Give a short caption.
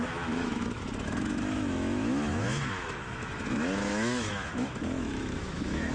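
2017 KTM 250 EXC two-stroke enduro engine being ridden hard, its pitch climbing and dropping again and again as the throttle is opened and shut through tight dirt turns.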